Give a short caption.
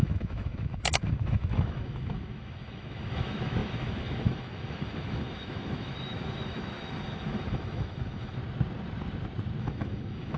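Car on the move: a steady low rumble of road and engine noise.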